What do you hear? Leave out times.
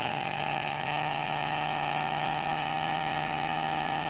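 Small two-stroke Tanaka brush-cutter engine pull-started, climbing to a high, steady rev.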